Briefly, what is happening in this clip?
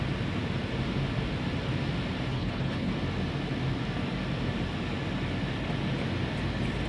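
2.2-litre diesel engine running at a steady idle, heard close up in the engine bay with the oil filler cap off.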